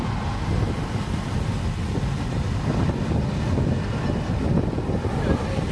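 Road and drivetrain noise inside a moving BMW 528i's cabin: a steady low rumble with wind noise over it.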